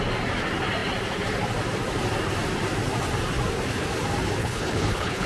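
Mine-train roller coaster cars running along their track, heard from on board: a loud, steady rumble and clatter.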